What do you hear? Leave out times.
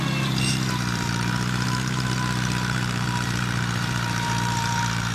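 Farmall Cub tractor's small four-cylinder engine running steadily while plowing.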